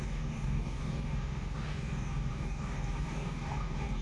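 Cargo pickup's engine running steadily under way, heard from inside the cab with road noise. About halfway through, an emergency vehicle's siren starts to wail faintly in the traffic, its pitch sweeping up and down about once a second.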